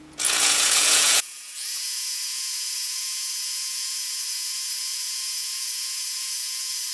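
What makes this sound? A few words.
buffing wheel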